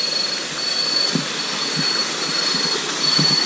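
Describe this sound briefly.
Steady rush of a river flowing close by, with an insect's high, thin trill switching on and off over it and a few soft footsteps on a dirt path.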